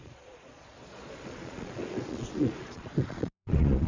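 Wind gusting on the microphone over the steady wash of sea surf on a shingle beach, with a split-second dropout near the end.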